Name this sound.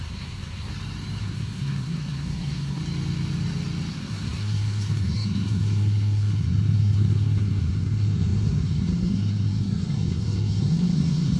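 lawn mower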